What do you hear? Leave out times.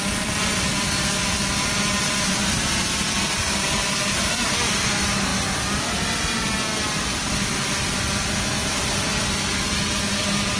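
Multirotor drone's electric motors and propellers in flight: a steady buzzing hum with a whine above it whose pitch wavers up and down as the motor speeds shift.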